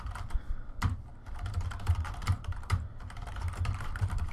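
Typing on a computer keyboard: a fast, continuous run of key clicks with a few louder keystrokes mixed in.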